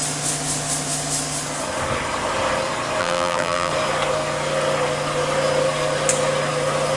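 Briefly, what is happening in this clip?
Align hone running, its motor-driven mandrel honing the main bearing bores of an LS V8 engine block.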